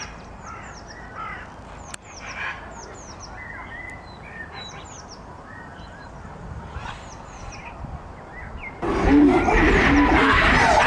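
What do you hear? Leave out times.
Small birds chirping over a low outdoor background.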